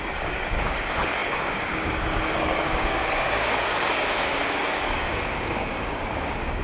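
Jeep Grand Cherokee driving over packed snow and passing close by, its engine hum and tyre noise swelling in the middle, with wind buffeting the microphone.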